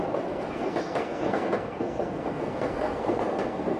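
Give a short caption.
JR East E231 series electric train pulling out of a station.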